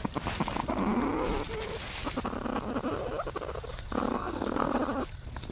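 Platypuses stirring in their nesting burrow, heard through a microphone inside the chamber: rough, throaty animal sounds with scratching and rustling of nest material. The sounds come in three long stretches and stop shortly before the end.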